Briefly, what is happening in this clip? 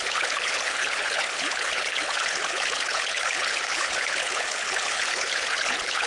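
Aquarium bubbles: a steady, unbroken bubbling of water with many tiny pops.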